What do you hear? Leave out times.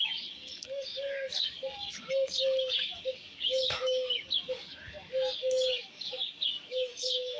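Small songbirds chirping and twittering in quick, overlapping calls.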